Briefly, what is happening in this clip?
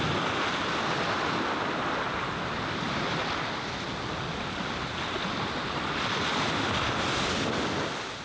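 Small ocean waves breaking on a sandy beach and washing up the sand.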